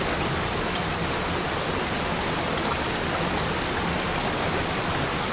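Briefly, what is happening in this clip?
Water of a rocky waterfall pouring over rocks: a steady, even rush of water noise with no breaks or single events.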